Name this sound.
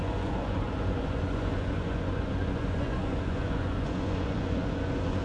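siren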